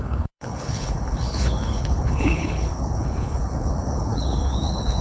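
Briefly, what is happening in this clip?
Steady high-pitched insect chirring from crickets or other summer insects, with two short bird chirps and a low rumble underneath.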